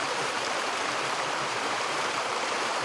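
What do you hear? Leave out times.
Shallow stream running over rocks in small cascades, a steady, unbroken rush of water.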